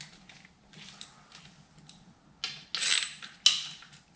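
Metal hand tool clicking and clinking against the clutch-cover screws of a Ducati 400SS engine as they are cracked loose, with a few sharper clinks past the middle and one near the end.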